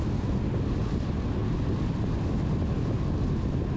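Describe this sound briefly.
Steady low rumble of a car on the move, tyre and wind noise, with a faint steady whine above it and no changes.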